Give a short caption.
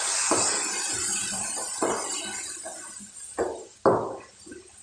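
Yogurt sizzling in the hot oil and chicken of a karahi as it is poured in.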